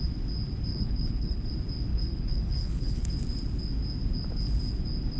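A cricket trilling steadily at a high pitch over a constant low rumble of night ambience. Two short soft hisses come about three and nearly five seconds in.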